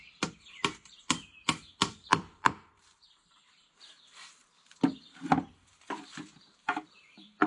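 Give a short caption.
Hammer driving nails into a wooden beehive box.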